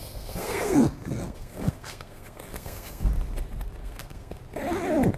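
Zipper on a Tutis Sky pram carrycot's fabric canopy being pulled along to close the hood's extension section. It goes in a few short drags, with a run of small clicks in the middle.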